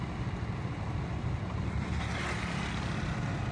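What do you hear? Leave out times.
Tractor engine running steadily while driving a wheat thresher.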